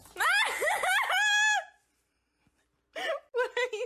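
A high-pitched voice: a quick run of rising squeals that ends in a held note, followed after a pause by a few shorter voice sounds near the end.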